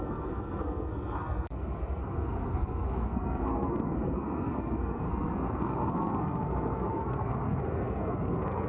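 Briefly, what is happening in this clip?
Jet engines of departing heavy widebody cargo jets at takeoff power: a loud, steady rumble as they climb out.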